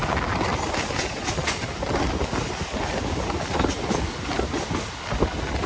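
A train running along the track: a steady rumble with irregular clicks and clatter from the wheels on the rails.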